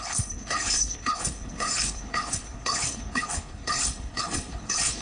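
Chef's knife blade drawn along a steel honing rod, alternating sides, in quick even strokes of about two or three a second, each a short metallic scrape.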